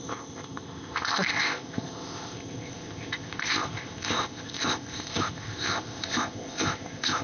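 Large kitchen knife chopping green chili peppers on a wooden chopping block: sharp knocks of the blade striking the wood through the crunchy peppers. A few cuts come about a second in, then a steady run of about two a second from about three seconds in.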